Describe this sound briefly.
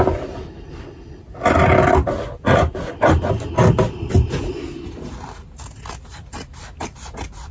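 Scissors cutting 2 mm headliner (scrim) foam along the edge of a faux-leather panel, trimming off the excess in runs of quick, short snips with brief pauses between runs.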